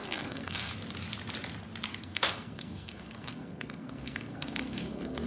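Paper gift bags crinkling and rustling as they are torn open by hand, with one louder, sharp crackle about two seconds in.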